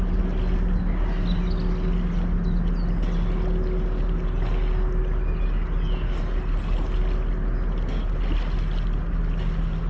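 A steady engine hum holding one low pitch, with wind rumbling on the microphone.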